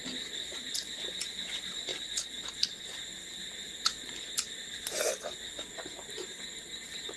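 Fingers squishing rice and dal on a plate, then eating by hand: small wet squelches and clicks, with a louder mouthful about four and a half seconds in, followed by chewing.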